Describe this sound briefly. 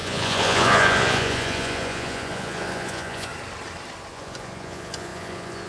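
A motor vehicle passing close by.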